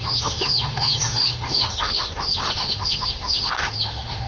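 Chickens peeping nearby: a rapid, unbroken run of short, high, falling peeps, several a second, with one short louder click about four seconds in.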